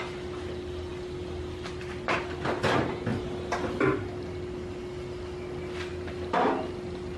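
Objects being handled and set down: about eight separate sharp knocks and clicks, the loudest about two-thirds of the way in, over a steady hum.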